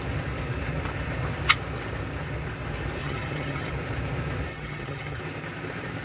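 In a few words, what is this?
machine hum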